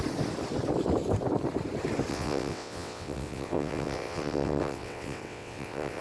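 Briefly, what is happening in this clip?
Wind buffeting the microphone in uneven gusts, over waves washing onto a rocky shore.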